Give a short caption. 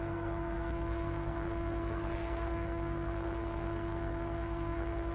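Steady electrical hum: one constant mid-pitched tone with fainter overtones over a low buzz and light hiss, unchanging throughout.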